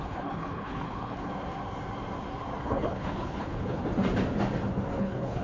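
Cabin noise inside a C751B MRT train car running between stations: a steady rumble of wheels on rail and running gear, with a few steady tones in it. It gets louder about three and a half seconds in, with a short spell of rattling.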